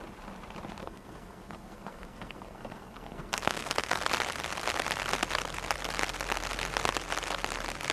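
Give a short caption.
Heavy rain falling steadily.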